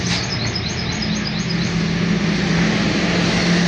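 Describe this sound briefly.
An engine running steadily, with a few light metallic clicks and clinks from hub and bearing parts being handled in a metal basin.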